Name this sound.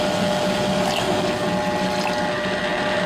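liquid pouring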